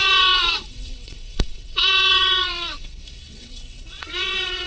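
Young livestock bleating: three high-pitched bleats about two seconds apart, each under a second long and dipping slightly in pitch at the end. A single sharp click comes between the first two.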